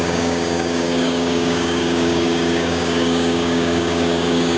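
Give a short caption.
Cessna 172's piston engine and propeller droning steadily in flight, heard inside the cabin, with a steady rush of air over the airframe.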